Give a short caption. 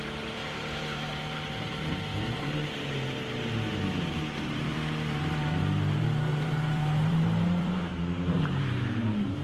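Several car engines running and revving, their pitches rising and falling and overlapping as cars accelerate and pass.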